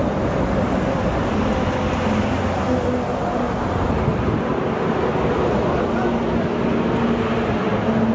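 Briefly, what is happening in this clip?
Steady motorway traffic noise with vehicle engines running, a continuous hum with no sudden events.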